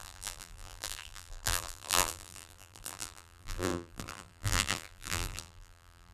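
Wrapper of a Panini Prizm football trading-card pack crinkling and tearing as it is opened and the cards are pulled out, in a series of sharp rustles that stop about a second before the end.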